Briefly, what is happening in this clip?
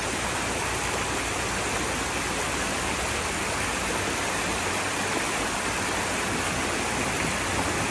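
Shallow rocky stream rushing steadily over stones in white water.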